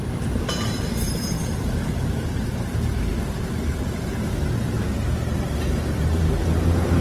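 Steady low rumble of a passing vehicle, growing louder toward the end, with a brief rustle about a second in.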